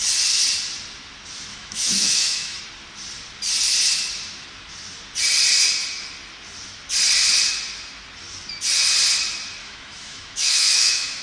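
Air hissing in short, evenly repeated bursts, about eight of them, one every second and three quarters or so, each starting sharply and fading away, like compressed air venting from a pneumatic valve on a cycling machine.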